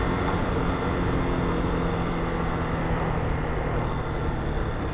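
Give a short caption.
Yamaha Fazer 250's single-cylinder four-stroke engine running steadily under way as the motorcycle is ridden along a road.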